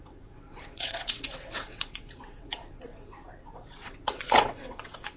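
Crinkling, crackling handling noise from a clear plastic bag worked close to the microphone, with a louder knock about four and a half seconds in.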